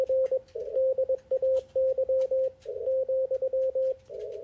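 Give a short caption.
Morse code (CW) on the 80-metre band, sent and heard through an Icom IC-746PRO HF transceiver: a steady mid-pitched tone keyed on and off in quick dots and dashes, with faint static crackles behind it.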